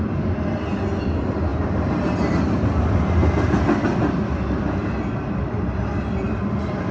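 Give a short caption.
Double-stack intermodal container well cars of a freight train rolling past. Steel wheels make a steady rumble and rattle on the rail, with recurring clicks.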